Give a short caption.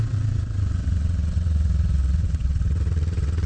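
Sport motorcycle engine heard from an onboard camera, its pitch falling steadily as the bike slows into a curve, with wind rushing over the microphone.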